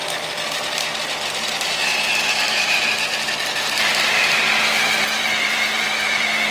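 Rokenbok toy monorail running on its track: a small electric motor and plastic gears whining steadily, the whine stepping down in pitch about three and a half seconds in and wavering after.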